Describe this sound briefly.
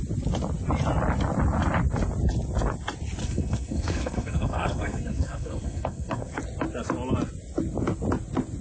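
Small hatchet chopping into a tree trunk in repeated sharp strikes, with bark tearing and stripping between them.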